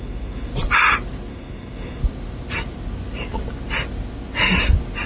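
A man sniffing and breathing through his nose in a few short sniffs. The loudest comes about a second in, with smaller ones later and another near the end.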